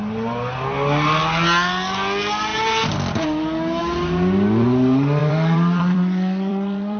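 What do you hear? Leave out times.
Sports car engines accelerating past one after another, with rising revs and upshifts.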